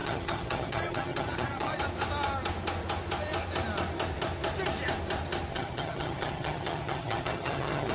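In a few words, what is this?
ticking beat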